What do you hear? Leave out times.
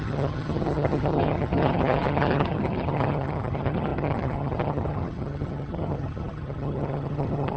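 Demolition excavator working on a wrecked concrete building: diesel engine rumbling under a continuous, irregular crunching and clattering of breaking concrete and falling debris. Wind buffets the microphone.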